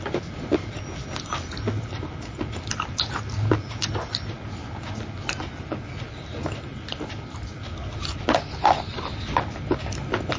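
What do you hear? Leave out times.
Close-up biting and crunching.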